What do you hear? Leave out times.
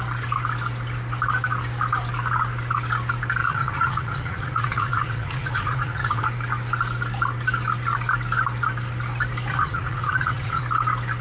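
Aquarium water bubbling and trickling without a break, a dense fine crackle, over a steady low hum.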